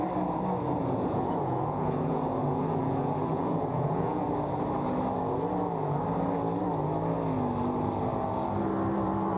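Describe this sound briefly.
A field of 410 sprint cars racing on a dirt oval: many methanol-burning V8 engines make a loud, unbroken drone. Their pitch keeps rising and falling as the cars circle the track.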